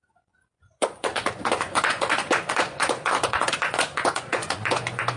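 A small group of people clapping their hands fast and unevenly, starting suddenly about a second in after a moment of silence.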